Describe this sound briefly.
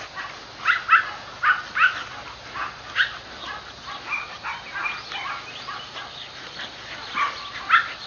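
English mastiff and Cane Corso puppies play-fighting, with clusters of short, high barks and yips, and quieter stretches in between.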